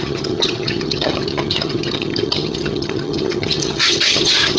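A dog crunching and chewing a dehydrated sweet potato stick. It comes as a run of small crisp crunches, with a denser, louder cluster about four seconds in.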